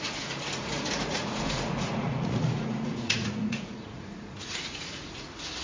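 Leaves and stems rustling and crackling as salal greenery is worked into a hand-held flower bouquet, with a sharper crackle about three seconds in.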